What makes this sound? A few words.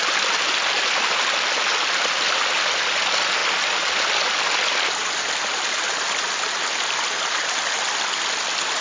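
water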